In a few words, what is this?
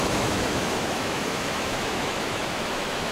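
ambient noise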